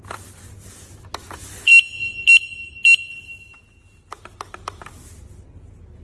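Sleepsafe wireless interlinked alarm's sounder giving three short, high beeps about half a second apart: the signal that its wireless interconnection has been cleared in a reset. Its button clicks as it is pressed before and after.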